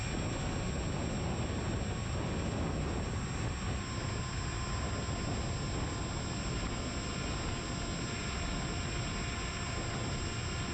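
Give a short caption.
Electric motor and propeller of a HobbyZone Aeroscout RC plane in flight, recorded from a camera on the plane: a steady whine of several tones over heavy wind rush on the microphone.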